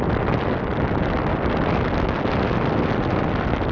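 Loud, steady wind rumble buffeting the microphone of a camera riding along on a moving bike.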